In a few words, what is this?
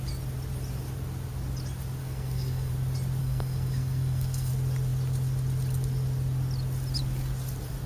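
sparrow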